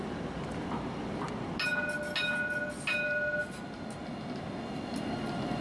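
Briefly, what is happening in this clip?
Alstom Citadis tram rolling past on a curve.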